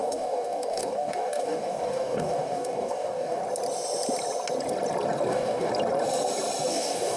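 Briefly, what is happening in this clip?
Scuba diver breathing through a regulator underwater.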